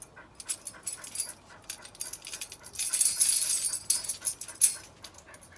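Tambourine jingles rattling in uneven bursts as a spaniel grabs and tugs the tambourine in its mouth, with a dog panting. The rattling is busiest around the middle.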